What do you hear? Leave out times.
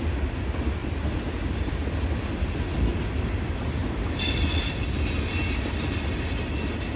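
Freight cars of a mixed freight train rolling past with a steady low rumble.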